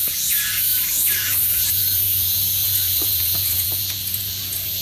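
Steady high-pitched buzzing of insects, with a repeated chirping call in the first two seconds that then fades. A few faint clicks come later.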